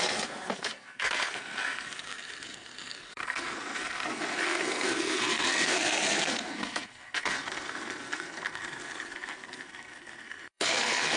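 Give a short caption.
Skateboard wheels rolling on asphalt, a rush that swells and fades, broken by about ten sharp clacks of the board hitting the road. The sound cuts in and out abruptly between several short clips.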